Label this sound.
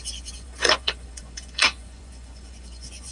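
marker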